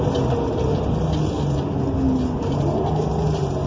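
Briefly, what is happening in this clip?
Inside an articulated transit bus under way: the Cummins Westport ISL G natural-gas engine and Allison transmission run under a steady drone of road noise.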